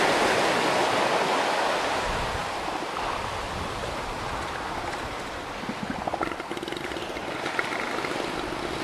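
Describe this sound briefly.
Ocean surf washing onto the beach, a steady rush that swells and eases slowly.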